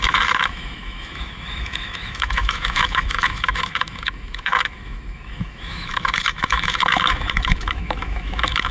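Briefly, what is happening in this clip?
A rider turning through deep powder snow.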